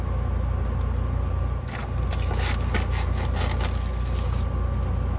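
Soft scratching and rustling of paper being marked with a pen and handled, with a few faint ticks in the second half, over a steady low hum.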